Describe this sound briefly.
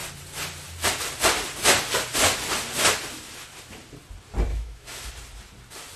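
Trading-card box packaging being handled and torn open: a quick run of rustling, tearing scrapes.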